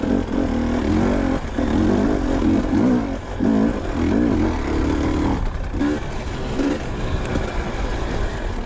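Enduro dirt bike engine heard from the rider's own bike, revs rising and falling again and again as the throttle and clutch are worked along a rough trail.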